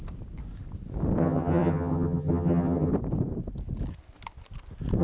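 A saddle mule's hooves clip-clopping at a walk on a rocky granite and gravel trail, with irregular knocks over a steady low rumble. Sharp clicks stand out in a quieter moment about four seconds in.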